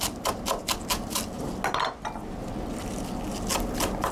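Chef's knife chopping cilantro on a wooden cutting board: quick blade knocks at about four a second, a pause of about a second, then a few more knocks near the end.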